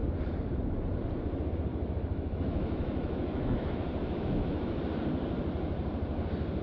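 Motorcycle engine running steadily at low speed over a rocky track, mixed with the loud rush of a fast glacial meltwater river alongside and wind on the microphone.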